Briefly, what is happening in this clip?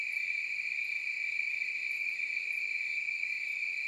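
A steady, unbroken chorus of crickets chirping at night, a high continuous trill with weaker higher-pitched insect calls layered over it.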